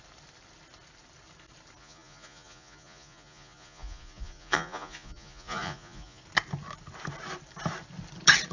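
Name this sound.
kitchenware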